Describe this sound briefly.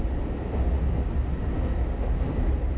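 Alishan Forest Railway train running on the mountain line, a steady low rumble of the moving train that holds even throughout.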